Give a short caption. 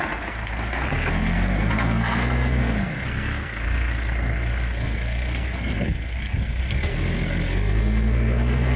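Case backhoe loader's diesel engine running under load, revving up and easing off several times as the loader works. Sharp cracks and crunches of wood and siding come through a few times as the bucket pushes into the barn wall.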